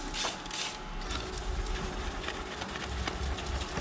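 A WD-40 aerosol can spraying in three short hisses within the first second onto a sanded carbon-fibre exhaust heat shield, then a microfibre cloth rubbing and wiping over the carbon surface to degrease it.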